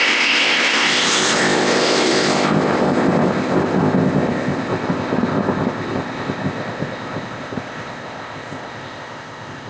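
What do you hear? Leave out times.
Air France Airbus A380's four Engine Alliance GP7200 turbofans on low final approach.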